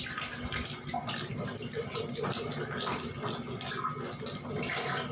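Lime halves squeezed by hand over a plate of chilli powder: soft wet squelching with juice dripping, a string of small irregular clicks.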